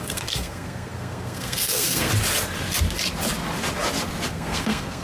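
Flattened cardboard shipping boxes being slid out of a stack and handled: short rustles and clicks, with a louder scraping rustle about two seconds in.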